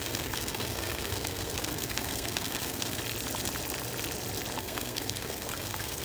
Sound effects > Objects / House appliances
Boiling pot of water on kitchen stove.
boil, boiling, cook, cooker, cooking, food, hot, kitchen, pot, stove, water